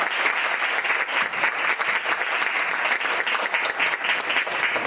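Theatre audience applauding, many hands clapping steadily.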